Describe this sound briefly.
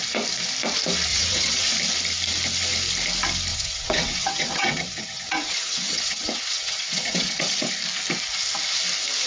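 Minced garlic sizzling in hot oil in an aluminium pressure cooker, starting suddenly as it goes in, while a wooden spatula stirs it with scattered scrapes and taps against the pot.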